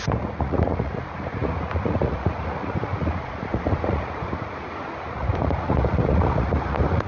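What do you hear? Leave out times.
Steady rush of a tall waterfall pounding into its pool, with wind buffeting the microphone in heavy gusts.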